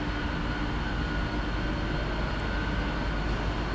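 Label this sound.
machinery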